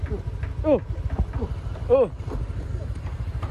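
Motorcycle engine running steadily at low revs, a continuous low rumble.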